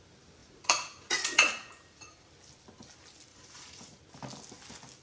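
A small glass bowl clinks sharply against the rim of a large glass mixing bowl three times about a second in, ringing briefly, as chopped onion is tipped out of it. Later comes faint soft squishing of hands mixing the raw chopped chicken stuffing.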